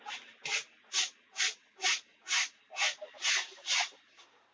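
Rhythmic rubbing strokes at an even pace of about two a second, around ten in all, stopping near the end.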